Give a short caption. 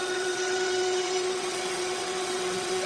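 Router on a router table running at full speed with a steady high hum.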